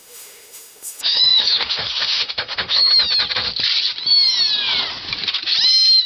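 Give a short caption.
Young kittens meowing.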